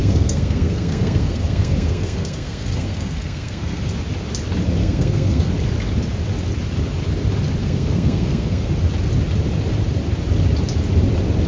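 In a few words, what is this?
thunderstorm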